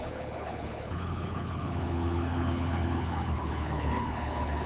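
Wheel loader's diesel engine running, growing louder about half a second in, with a faint high whine sliding slowly down in pitch.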